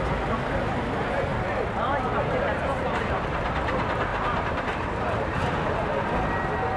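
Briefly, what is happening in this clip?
Military vehicles driving past in a parade, their engines making a steady low rumble, with people's voices over it.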